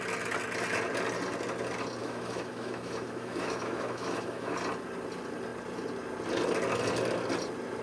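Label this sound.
drill press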